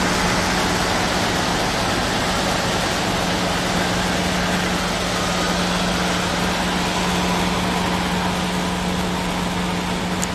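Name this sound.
truck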